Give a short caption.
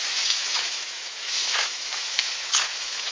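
Leaves of field plants rustling and brushing close against the microphone as the camera is pushed through them: an uneven scraping hiss with sharper swishes now and then.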